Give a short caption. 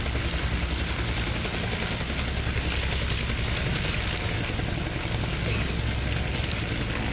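Agusta-Bell AB212 military helicopter hovering low. The rapid beat of its two-blade main rotor sits over the steady noise of its twin turboshaft engines.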